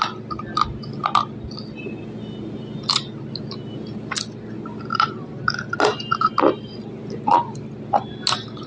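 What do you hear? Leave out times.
White unshaped slate pencil being bitten and crunched between the teeth: irregular sharp cracks and crunches.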